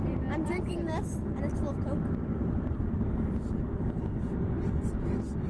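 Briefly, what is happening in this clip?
Steady road and engine noise heard from inside a car cruising at highway speed.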